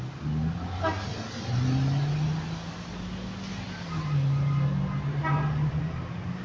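Road traffic: motor vehicles driving past, their engine hum rising and falling in pitch, loudest about one and a half seconds in and again about four and a half seconds in.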